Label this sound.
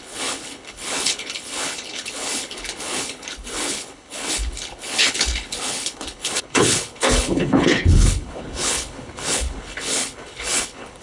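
broom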